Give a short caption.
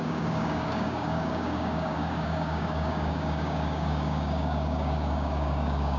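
Heavy diesel truck engines labouring up a steep climb, a steady low drone that changes abruptly several times as one truck gives way to the next.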